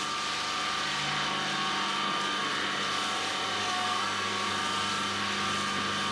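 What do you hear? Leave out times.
Washdown hose jetting water onto a concrete floor, a steady rushing spray, over a steady machine hum made of several held tones.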